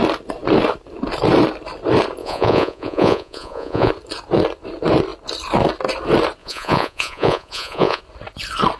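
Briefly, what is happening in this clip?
Shaved ice dusted with matcha powder being bitten and chewed: many quick crunches, one after another.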